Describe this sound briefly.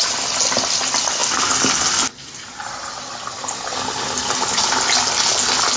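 Floured fish frying in hot oil in an aluminium pot: a steady sizzle with a scatter of small crackles.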